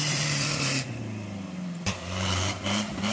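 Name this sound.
engine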